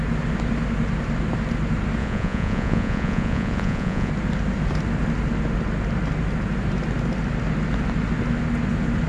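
Engine and road noise inside a vehicle driving on a snowy, slushy highway: a steady low drone under an even hiss from the tyres on the wet road.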